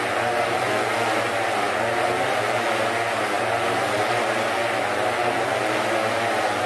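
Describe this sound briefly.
Several small motorcycle engines running and revving continuously as the bikes circle inside a steel-mesh globe of death. Their pitches overlap and keep rising and falling.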